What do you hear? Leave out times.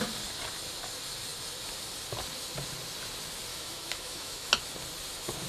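Seasoned water heating to a boil in a pot on a charcoal stove: a steady hiss with a few short sharp pops.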